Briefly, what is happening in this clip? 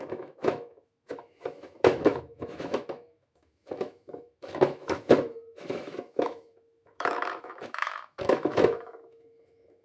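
Hard plastic parts of a Samsung VW9000 vacuum's dust container and multi-cyclone unit knocking, clicking and scraping together as they are handled and taken apart, in short irregular bursts.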